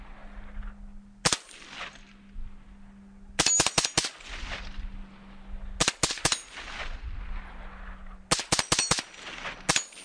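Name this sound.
carbine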